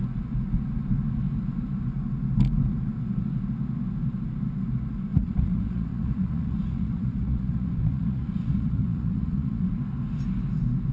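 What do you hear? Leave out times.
Steady low rumble of engine and road noise inside a car's cabin while driving, with a couple of brief faint clicks or rattles.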